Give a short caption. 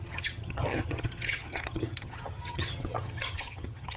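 Close-miked wet chewing and lip smacks of a person eating garri fufu with slimy ogbono soup by hand.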